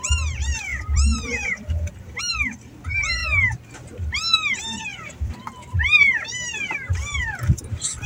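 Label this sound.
kitten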